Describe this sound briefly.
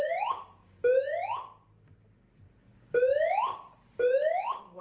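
Building fire alarm sounding its evacuation tone.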